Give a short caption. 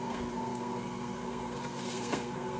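Ankarsrum stand mixer running steadily, its motor humming as the rotating bowl kneads a large batch of bread dough.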